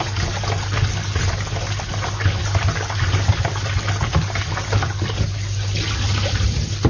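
Kitchen tap running into a plastic bowl in a stainless steel sink while hands swish and rub cut pieces of baim fish (spiny eel) in the water, rinsing off a salt-and-turmeric rub. A steady low hum runs underneath.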